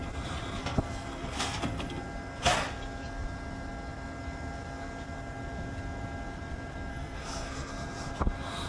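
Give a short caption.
A steady mechanical hum made of several constant tones, broken by a few brief knocks or scrapes.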